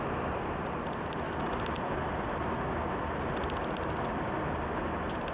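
Steady rush of airflow and engine noise inside an Airbus A320 cabin in flight. A few faint crisp rustles from the paper pages of the in-flight magazine being turned.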